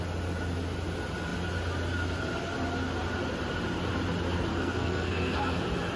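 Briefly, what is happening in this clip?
JR East E257 series electric train moving at a station platform: a steady low hum under its running noise.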